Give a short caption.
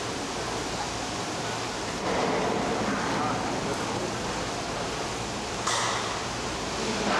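Station machinery of a 1979 Montaz Mautino six-seat detachable gondola lift running: a steady mechanical rumble from the tyre conveyor and the cabins rolling along the station rails, with occasional knocks. Voices can be heard over it.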